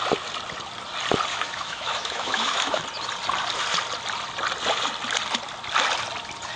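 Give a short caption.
A swimmer's arm strokes and kicks splashing in a pool.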